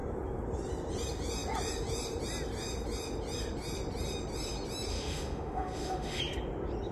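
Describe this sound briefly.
Birds calling over steady low outdoor background noise.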